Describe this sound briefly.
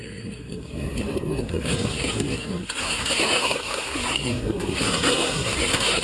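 Telemark skis scraping and carving across packed snow through a series of linked turns, mixed with wind rushing over the body-worn camera's microphone.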